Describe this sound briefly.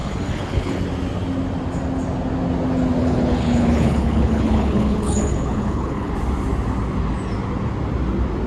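Busy road traffic: a steady rumble of vehicle engines and tyres.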